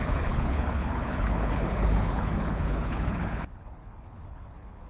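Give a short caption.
City street traffic: cars driving through an intersection, a steady wash of road noise.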